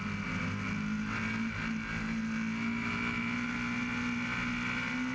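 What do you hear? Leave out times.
Aprilia RSV Mille's 998 cc V-twin running hard at high revs at speed, with wind rush.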